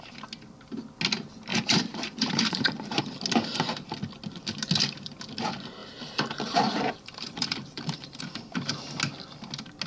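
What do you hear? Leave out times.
Hard plastic parts of a Unite Warriors Computron combiner figure being handled and fitted together: irregular clicks, rattles and scrapes, with a few sharper snaps as pieces lock into place.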